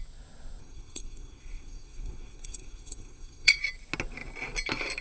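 Steel pin and steel tube bracket of a gate opener arm clinking together as the pin is fitted: a few light clicks at first, then a busier run of metal clinks and rattles over the last two seconds.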